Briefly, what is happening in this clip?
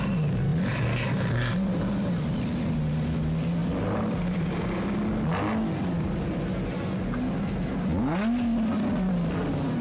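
Car engine revving hard with tyres squealing, as in drifting.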